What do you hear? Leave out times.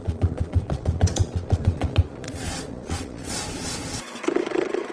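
Pearl-millet (bajra) dough being patted by hand into a rotla on a floured steel plate: quick, repeated soft thumps and slaps of palms on dough.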